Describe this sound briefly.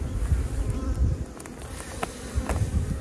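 Honeybees buzzing steadily over an opened hive full of bees while a comb frame is lifted out, with a few faint clicks from the frame being handled.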